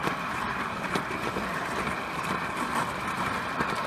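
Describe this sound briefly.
Prewar Lionel electric toy train running on tinplate track, heard from on board: a steady whirring hum from the motor and gears over a running rattle of wheels on the rails, with scattered clicks.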